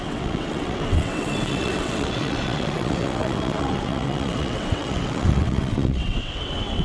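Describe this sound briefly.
Boeing 777's twin jet engines at takeoff power on the takeoff roll, heard from afar as a steady roar with a high whine that comes and goes.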